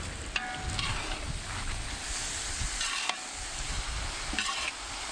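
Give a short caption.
Diced chicken and sliced bell peppers sizzling in a large wok as a steel spatula stirs and scrapes them, metal scraping on the pan.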